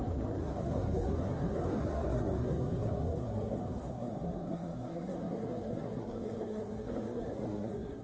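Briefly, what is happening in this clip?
Sea-Doo personal watercraft engine running hard.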